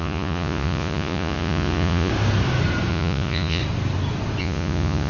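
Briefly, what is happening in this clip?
Cats crunching dry kibble.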